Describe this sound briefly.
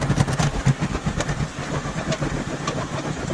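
Aluminium sheet being rolled back and forth through an English wheel to shape a curved body panel: a low rolling rumble that swells and eases with each pass, with light metallic clicks and rattles from the flexing sheet.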